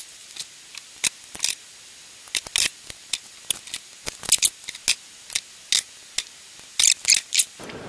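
Scissors snipping open a paper packet, with paper being handled: scattered short, sharp snips and crinkles that come in small clusters.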